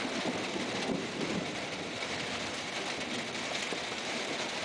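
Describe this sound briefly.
Thunder rolling over steady rain.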